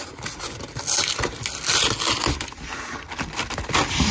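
Cardboard box flaps and plastic packaging rustling and crinkling as they are handled, with a few sharper crackles near the middle.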